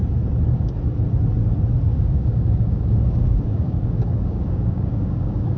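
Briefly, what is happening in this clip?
Steady low rumble of a car's tyres and engine heard from inside the cabin while driving at highway speed on rain-wet pavement.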